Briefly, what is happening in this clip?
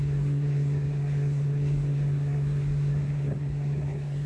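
Tour boat's engine running with a steady low drone under wind buffeting the microphone.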